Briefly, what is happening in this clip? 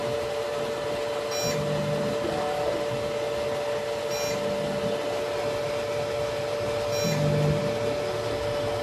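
Tronxy XY2 Pro 3D printer running its auto bed-leveling routine: a steady hum from its fans and stepper motors.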